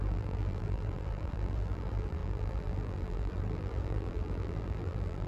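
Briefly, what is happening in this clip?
MTR M-Train metro carriage running through a tunnel, heard from inside: a steady rumble of wheels on the track.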